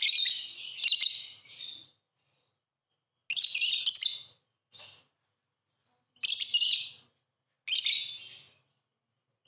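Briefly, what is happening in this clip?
Lovebird chirping in short, shrill calls that come in irregular bouts of two or three, with brief pauses between them.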